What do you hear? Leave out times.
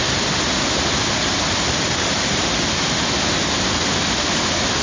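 A large waterfall pouring steadily over a wide rock ledge into the river below: an even, unbroken rush of falling water.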